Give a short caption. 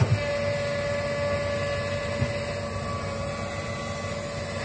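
Komatsu crawler excavator's diesel engine running steadily with a whine over it, while the bucket works through brush.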